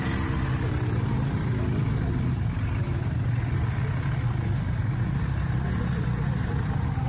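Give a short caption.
Small motorcycle engines running at idle, a steady low drone.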